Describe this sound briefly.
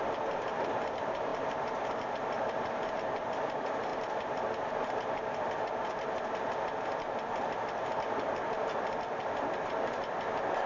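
Steady running noise heard from inside the cab of an FS E.656 electric locomotive moving along the track at speed.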